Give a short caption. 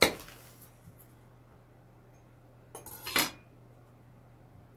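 A knife cutting through an apple.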